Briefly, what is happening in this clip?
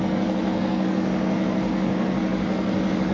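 ARFF crash truck's engine running hard to drive its fire pump while it discharges foam, over a steady hiss.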